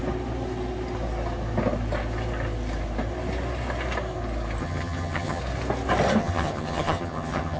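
Heavy diesel construction machinery running steadily, with scattered metallic clanks and knocks that bunch together about six seconds in.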